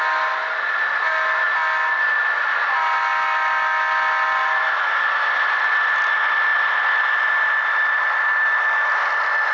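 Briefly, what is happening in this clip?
Sound-equipped model diesel locomotive's horn sounding two long blasts, a short one and a final long one, the grade-crossing signal, played through its small onboard speaker. Under it runs a steady high-pitched whine and hiss.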